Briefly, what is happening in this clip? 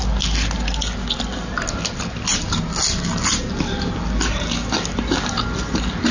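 People eating chicken wings and fries: biting and chewing, with scattered sharp crunches and clicks.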